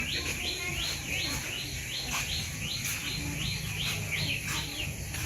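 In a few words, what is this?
bird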